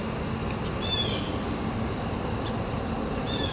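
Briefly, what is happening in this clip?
Steady chorus of crickets and other insects, a continuous high trill of a late-summer evening field.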